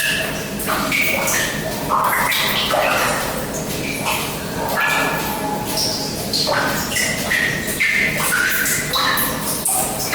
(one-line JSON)
{"title": "Namur, Belgique - Underground mine", "date": "2018-12-25 13:00:00", "description": "Short soundscape of an underground mine. Rain into the tunnel and reverb.", "latitude": "50.48", "longitude": "4.97", "altitude": "160", "timezone": "Europe/Brussels"}